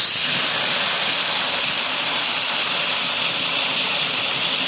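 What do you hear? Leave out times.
Shark vacuum cleaner running steadily, its crevice tool sucking up glitter around a vacuum dust bin with a constant rushing hiss of air.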